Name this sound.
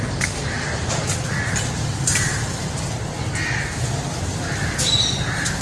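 crow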